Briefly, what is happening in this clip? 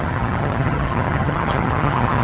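Street ambience of traffic, with wind buffeting the microphone.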